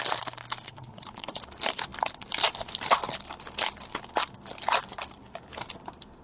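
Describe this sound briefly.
Foil wrapper of a Panini Certified football card pack being torn open and crumpled.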